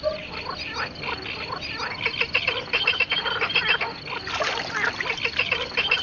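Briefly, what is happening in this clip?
A chorus of frogs and toads calling, many rapid, short croaks overlapping without a break.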